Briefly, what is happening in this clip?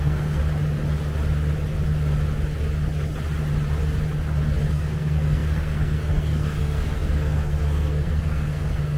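Outboard motor of a Tahoe T16 bowrider running steadily underway, a constant low drone, with a hiss of wind and water rushing past.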